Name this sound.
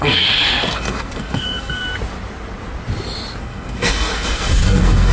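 car engine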